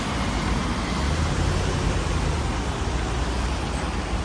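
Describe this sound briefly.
A small car driving slowly by.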